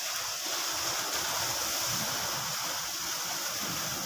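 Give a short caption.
Sea surf washing against rocks.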